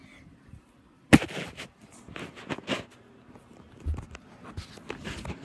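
Phone handling noise: a sharp knock about a second in, then a run of irregular clicks, bumps and rustles as the phone is moved about and rubbed.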